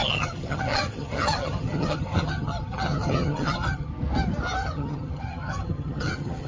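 Canada geese honking, many calls in quick succession from several birds as they take flight, stopping about six seconds in. Wind rumbles low underneath.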